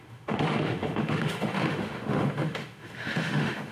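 Yakima Topwater rooftop cargo box being shifted and settled by hand on tripod stands: an irregular run of knocks, thuds and scraping handling noise, starting about half a second in.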